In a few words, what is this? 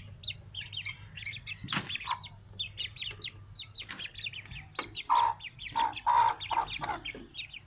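chickens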